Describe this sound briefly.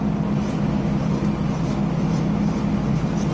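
Steady low hum.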